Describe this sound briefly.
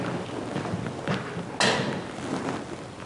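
Light clatter of things being handled and set down on a dining table.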